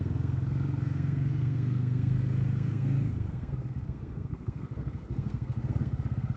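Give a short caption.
TVS Ronin 225's single-cylinder engine running at a steady riding pace, heard from on the bike.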